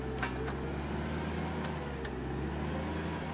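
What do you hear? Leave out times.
LPG engine of a 2.5-ton forklift running and revving up and down in long swells as it drives the hydraulics to raise and lower the triplex mast.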